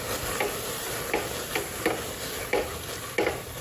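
A wooden masher stirring grated coconut and cooked green gram in a metal pressure cooker pot. It knocks and scrapes against the pot in irregular strokes, roughly one every half second to a second.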